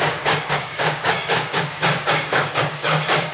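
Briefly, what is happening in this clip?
Steam locomotive No. 190 working hard.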